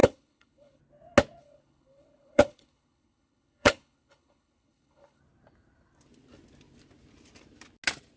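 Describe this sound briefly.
Machete blade chopping into green bamboo, with sharp single strikes.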